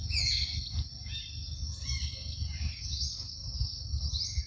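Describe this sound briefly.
Outdoor forest ambience: insects droning steadily at a high pitch.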